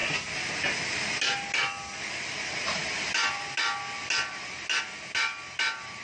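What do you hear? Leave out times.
Sharp metallic ticks, about ten at irregular intervals, each leaving the steel muffler shell ringing briefly, while a baffle is welded inside it, over a low steady hiss.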